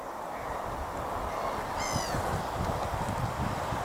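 Wind buffeting the microphone with a steady low rumble. About halfway through, one short bird call comes in with a slight downward fall.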